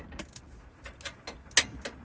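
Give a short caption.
Metal clinks and clacks from a stovetop moka pot being filled with coffee grounds and set on a portable butane camp stove, which is clicked alight.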